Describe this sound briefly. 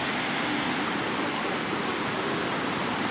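Shallow, clear stream rushing over rock slabs and small cascades, a steady, even rush of running water.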